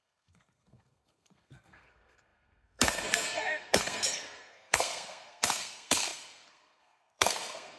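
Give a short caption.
Gunfire from a shooter working through a 3-gun stage.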